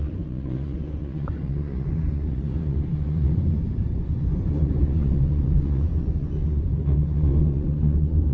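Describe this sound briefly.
Loud, steady low rumble of road and wind noise from a moving vehicle, with no distinct crash impact heard.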